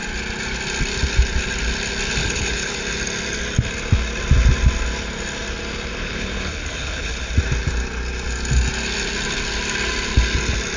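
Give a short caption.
Go-kart engine heard from on board, its pitch rising and falling through the lap.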